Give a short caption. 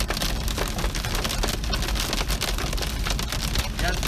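Heavy rain and small hail drumming on a car's hood and roof, heard from inside the cabin as a dense, steady patter of many small hits over road noise.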